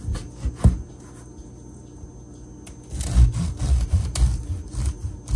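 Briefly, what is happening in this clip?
Serrated knife sawing through a crusty loaf of whole-grain bread on a wooden cutting board.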